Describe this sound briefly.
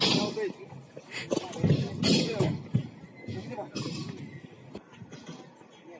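Stunt scooters clattering on skatepark ramps and concrete: a string of sharp, irregular knocks and metallic clanks as riders land and their decks and wheels hit the surface.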